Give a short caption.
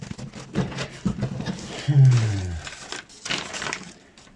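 Packing tape and a cardboard box being torn open by hand: a string of short rips, crackles and rustles.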